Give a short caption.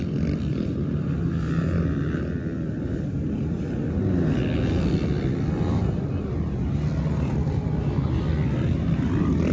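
Motocross dirt bike engines running hard in a beach race on sand, their pitch rising and falling as they rev up and shift.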